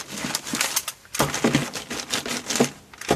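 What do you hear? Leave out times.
A large brayer rolled back and forth over scrap paper to clear paint off the roller, the paper crinkling and crackling under it in repeated strokes, with a few sharper crackles.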